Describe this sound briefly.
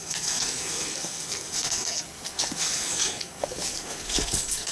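German shepherd nibbling small bites from a whole apple held between its paws: irregular, crisp crunching in short clusters of quick bites.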